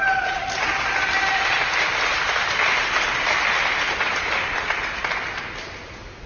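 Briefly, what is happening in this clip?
Audience applauding, with brief calls from the crowd.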